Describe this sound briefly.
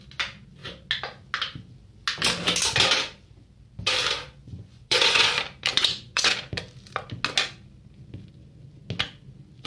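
Aluminium Red Bull energy drink can crushed under the sole of a white Nike Air Force 1 sneaker on a tile floor.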